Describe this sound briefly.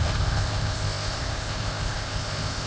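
Versatile 956 articulated four-wheel-drive tractor's diesel engine running steadily under load while pulling an earthmoving scraper.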